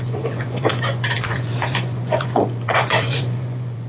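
Several sharp, irregularly spaced clicks of a laptop being worked, over a steady low hum.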